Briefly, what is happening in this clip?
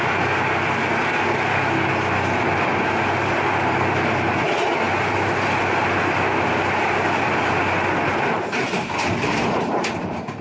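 Power saw cutting steadily through the sheet-metal body of a Volkswagen bus, loud and unbroken for most of the time.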